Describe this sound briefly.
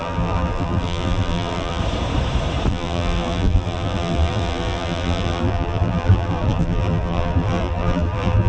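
Wind rushing and buffeting on the GoPro's microphone while the bicycle moves at speed: a loud, steady rumble.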